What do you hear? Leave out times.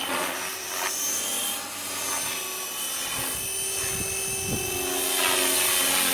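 Radio-controlled model helicopter in flight: a continuous whine of motor and rotor whose pitch shifts as it manoeuvres, swelling and fading several times as it sweeps past.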